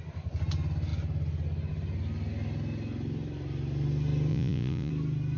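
A steady low engine rumble, growing a little louder about four seconds in, with a few faint clicks about a second in.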